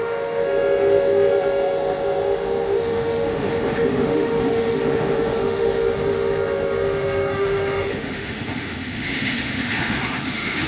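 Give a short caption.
Steam whistle of the U8 narrow-gauge steam locomotive sounding one long, loud blast, broken by a few short gaps, with steam hissing.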